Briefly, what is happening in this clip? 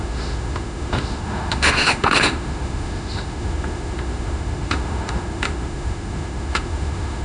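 Scattered small clicks and metallic clinks of a screwdriver working the screws of a hand-held circular saw's plastic motor housing, and of screws and small parts being handled and set down, over a steady low background rumble.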